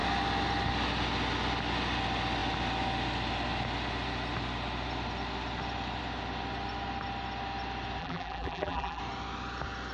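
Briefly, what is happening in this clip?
Massey Ferguson 375 tractor's diesel engine running steadily while it pulls a spring-tine cultivator through the soil.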